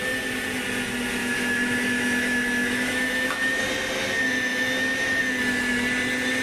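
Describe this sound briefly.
Electric meat grinder running steadily with a motor whine as it minces soaked chickpeas and beans into falafel paste.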